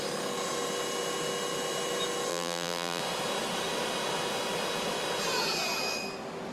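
Main spindle of an Okuma LB-15II-W CNC turning center spinning its 8-inch hydraulic three-jaw chuck with a workpiece, a steady whirr with a few thin whining tones. Near the end a tone falls in pitch and the sound gets somewhat quieter.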